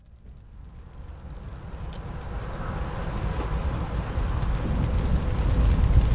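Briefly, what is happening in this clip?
Maple sap boiling hard in a wood-fired evaporator pan: a steady hissing, bubbling boil over a low rumble, with a few sharp crackles.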